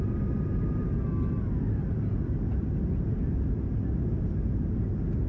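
Cabin noise inside a Boeing 737-200 from a seat over the wing: the steady low rush of its Pratt & Whitney JT8D turbofans and the airflow, with a high engine whine that drops in pitch and fades about one and a half seconds in.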